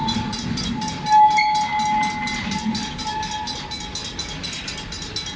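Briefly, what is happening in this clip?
Railroad crossing bell ringing in steady, rapid strokes as a park train's open-sided passenger cars roll past, with a low rumble early on. High steady tones come and go while the cars pass.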